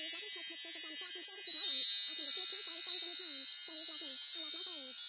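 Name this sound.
wind chime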